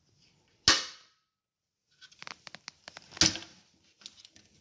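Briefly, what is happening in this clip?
Sharp plastic clicks and rattles as the fuel cap of a Husqvarna 445 II chainsaw is twisted open and lifted off the tank.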